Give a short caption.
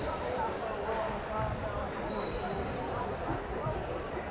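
A basketball dribbled on a gym floor.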